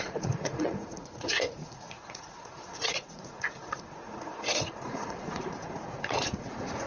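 Hot tomato-and-pepper sauce being ladled through a plastic funnel into a glass jar: faint, with a few short taps and wet plops about every second and a half.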